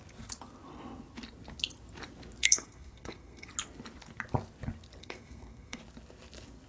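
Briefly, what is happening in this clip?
Close-miked eating sounds: fresh strawberries with whipped cream being bitten and chewed, with wet, crunchy mouth sounds and small clicks throughout.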